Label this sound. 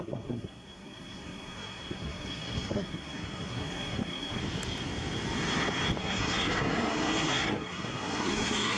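jet engine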